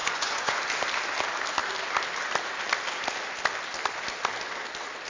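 Audience applauding, with a few sharp single claps standing out from the mass; the applause slowly dies down near the end.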